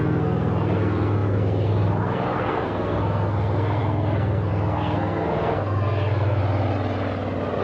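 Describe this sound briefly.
Consolidated PBY Catalina flying boat's twin Pratt & Whitney R-1830 Twin Wasp radial engines droning steadily as it flies past.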